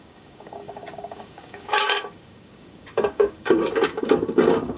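The clear cover of a Landis & Gyr electricity meter being handled and fitted back onto the meter base. A faint scrape comes about a second in and a short rub near two seconds, then a run of hard knocks and clatter in the second half.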